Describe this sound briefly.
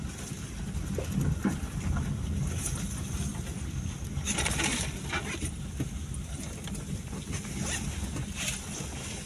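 Car cabin noise on a rough dirt track: a steady low rumble of engine and tyres, with scattered short knocks and rattles as the car goes over bumps.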